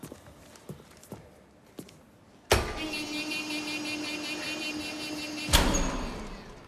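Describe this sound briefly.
Stage prop washing machine set going.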